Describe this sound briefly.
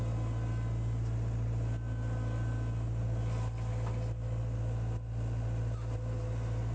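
Skid-steer loader engine running steadily under work, heard from inside the cab.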